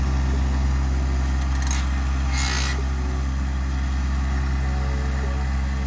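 Compact tractor engine running steadily, with two short bursts of hiss about one and a half and two and a half seconds in.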